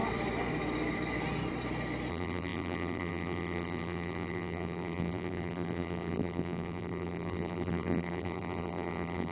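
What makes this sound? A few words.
engine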